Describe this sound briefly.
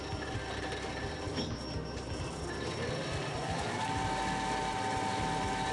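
Instron tensile testing machine running with a steady whine as it pulls a plastic camera holder apart.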